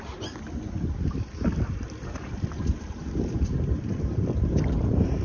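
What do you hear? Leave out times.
Wind buffeting the microphone on an open boat at sea, a low, uneven rumble that swells and eases.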